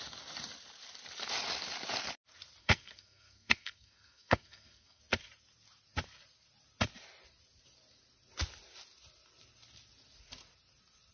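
Seven sharp chopping strikes on wood, a little under one a second with a longer pause before the last, after a rustling noise that cuts off abruptly.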